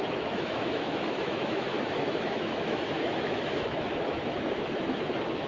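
Shallow, rocky river running high, its water rushing over stones in a steady, even rush.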